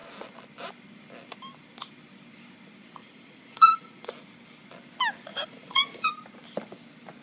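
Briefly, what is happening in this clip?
Infant of about eight months babbling and squealing in short separate calls, some sliding in pitch.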